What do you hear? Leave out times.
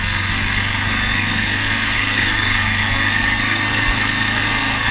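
Arctic Cat 550 TRV ATV's single-cylinder engine running steadily at trail speed, heard from the riding machine with wind rumble on the microphone.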